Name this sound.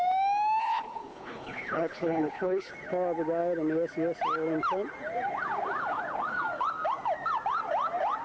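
siren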